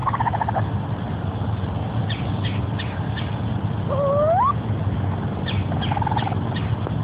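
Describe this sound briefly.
Baby raccoons purring: three short bouts of rapid, pulsing churr.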